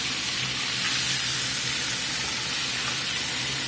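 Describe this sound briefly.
Breaded cube steaks frying in shallow oil in a cast-iron skillet.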